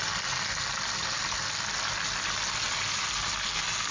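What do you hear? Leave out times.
Breaded chicken pieces sizzling steadily in hot coconut oil in a frying pan, the hiss swelling and easing, as pieces are lifted out with a slotted metal spatula.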